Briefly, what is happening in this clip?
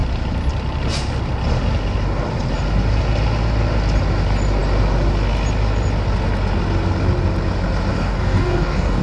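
International feed-mixer truck's engine running as the truck drives.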